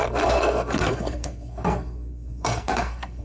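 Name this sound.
spoon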